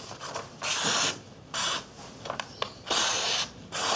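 Sharpened knife blade slicing through a sheet of paper in a paper-cutting sharpness test: three short hissing slices, with light paper rustles between them.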